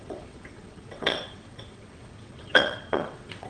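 A metal knife clinking against a ceramic plate while cutting a caramel: a few light taps, then two sharper clinks about two and a half seconds in, a third of a second apart.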